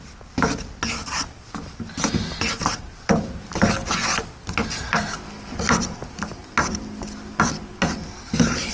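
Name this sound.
spatula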